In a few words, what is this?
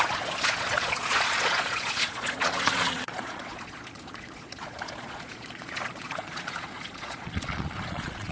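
wading water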